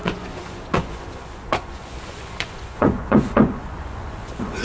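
Footsteps up a short flight of outdoor steps, single scattered steps, then knuckles knocking three times in quick succession on a panelled front door.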